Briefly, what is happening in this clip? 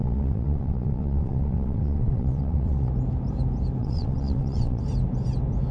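Steady in-cabin road and engine noise of a car driving downhill: a constant low hum over a rumble.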